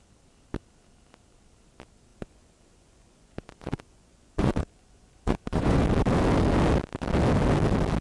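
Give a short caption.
Static hiss from an analog FPV video link, broken by sudden loud bursts of noise as the signal breaks up.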